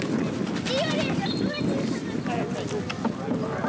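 People talking indistinctly near the microphone over a steady outdoor background noise.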